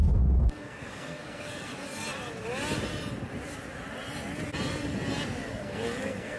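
Under a second of loud, low road rumble inside a moving car, cut off abruptly. Then several racing snowmobiles rev up and down over a practice track, their overlapping engine notes rising and falling.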